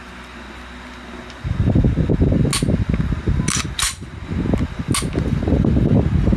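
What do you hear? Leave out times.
Sharp metallic clicks from a Tisas Zigana PX-9 9mm pistol as it is handled and reassembled.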